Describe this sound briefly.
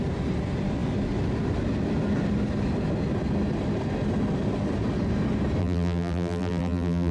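Union Pacific freight train rolling steadily past, a continuous rumble of wheels on rail with some clickety-clack. Faint high wheel squeals come and go briefly.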